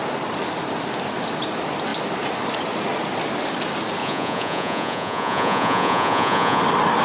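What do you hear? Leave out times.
Steady rain falling, an even hiss with faint short high ticks scattered through it.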